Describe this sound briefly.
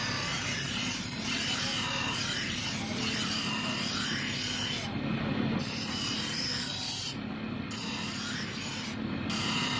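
Steel sickle blade pressed against a spinning bench grinding wheel: a continuous harsh grinding over the steady hum of the grinder's motor. The grinding's pitch shifts up and down as the blade is worked along the wheel, easing off briefly a few times.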